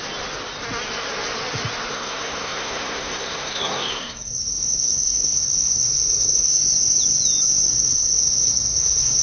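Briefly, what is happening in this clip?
Flies buzzing around a carcass, with scattered short chirps.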